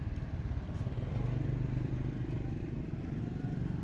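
Motorbike engines running as they ride past on the street, one growing louder about one and a half seconds in.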